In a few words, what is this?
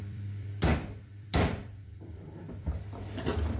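kitchen handling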